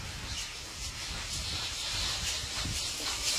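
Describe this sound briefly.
A large flock of wild parrots calling at once.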